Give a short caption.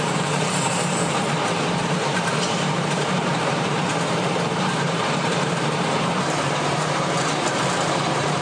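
Marvel Series 8 Mark I vertical band saw cutting through a round steel tube: a steady motor hum under a dense, even hiss of the blade cutting the metal.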